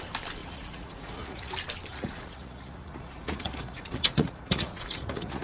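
A steady low rumble with faint water sounds as a kayak sits at a dock. From about three and a half seconds in comes a run of small clicks and knocks as rod and fishing gear are handled against the plastic hull.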